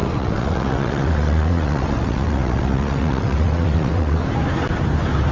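Steady road traffic noise: a continuous low rumble with an even hiss.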